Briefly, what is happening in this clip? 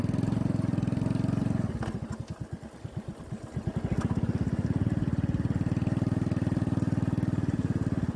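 Wind buffeting the microphone of a camera on a moving vehicle.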